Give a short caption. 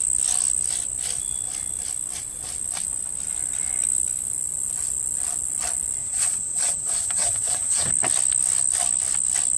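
Insect chorus: a steady high-pitched trill made of rapid pulses.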